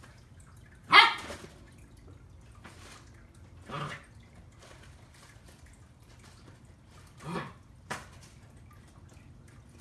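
Siberian Husky giving three short play barks, the loudest about a second in, with a sharp click just after the last one.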